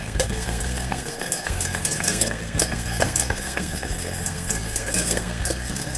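Wire whisk stirring tomato paste frying in olive oil in a small stainless steel saucepan, the oil sizzling steadily under irregular light clicks and scrapes of the wires against the pan.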